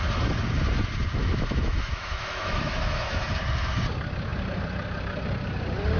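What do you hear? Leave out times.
Electric vehicle winch running under its handheld remote, spooling rope onto the drum.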